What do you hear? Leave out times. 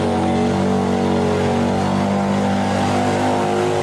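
Engine of a Polaris side-by-side on giant paddle-style mud tyres running hard at high, steady revs as it churns through a deep mud hole.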